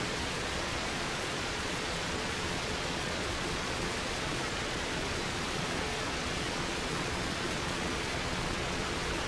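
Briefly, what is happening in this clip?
Loud, steady hiss like radio static, unchanging and with no motor tone or other distinct sound in it.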